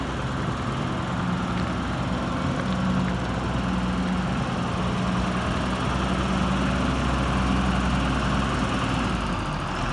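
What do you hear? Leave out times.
Diesel engine of a Gradall G3WD wheeled excavator running steadily at idle.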